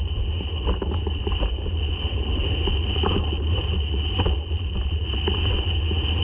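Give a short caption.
Strong wind buffeting the microphone while windsurfing at speed, with rushing water and spray and many short knocks as the board slaps across chop. A steady high whine runs through it.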